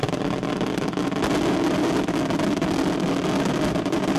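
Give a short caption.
Daytime aerial fireworks.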